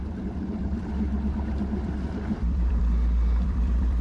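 Bass boat's motor running steadily at low speed as the boat moves along, mixed with wind buffeting the microphone. The low rumble grows louder about two and a half seconds in.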